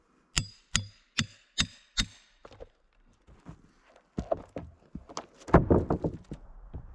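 Five sharp knocks on wood in quick succession, each with a brief metallic ring, then a looser run of knocks and thumps with the loudest about five and a half seconds in.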